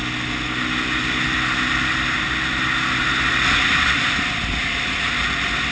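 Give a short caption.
Onboard sound of a 1980 Honda CB 250 RS's single-cylinder four-stroke engine under way, its note rising and falling with throttle and gear changes through a series of bends.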